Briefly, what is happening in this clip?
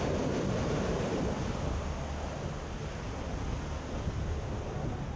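Sea waves breaking and washing over a rocky, pebbly shore, with wind on the microphone.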